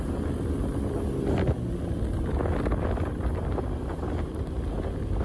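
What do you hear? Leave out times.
Loud, steady motor vehicle and road traffic noise with wind on the microphone.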